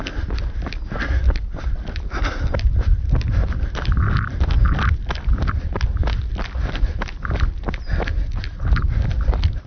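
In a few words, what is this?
footsteps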